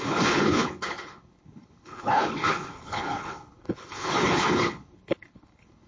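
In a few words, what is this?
cable machine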